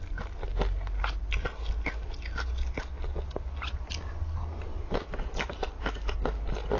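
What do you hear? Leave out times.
Close-miked chewing and crunching of chunky peanut sauce: a dense run of small crackles and crunches of peanut bits in the mouth. A plastic spoon scrapes against the glass mug.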